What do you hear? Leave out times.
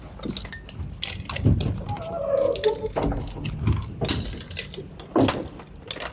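Irregular metallic clanks, knocks and jingling from a rescue tripod, its winch line and harness hardware as a firefighter climbs out of a manhole shaft. The knocks come unevenly throughout.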